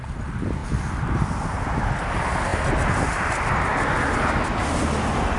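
Wind and road noise from riding a bicycle: a steady low rumble and rush of air over the microphone that swells in the middle, with a sharp click near the end.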